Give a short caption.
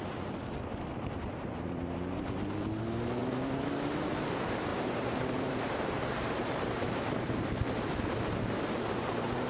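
Motorcycle ridden at speed, its engine note buried under heavy wind noise rushing over the camera's microphone.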